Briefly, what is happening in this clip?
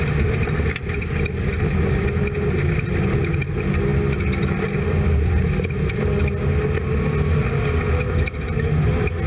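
Dirt-track race car engine running hard at racing speed, heard onboard from inside the roll cage, with a wavering pitch and a few brief dips where the driver eases off.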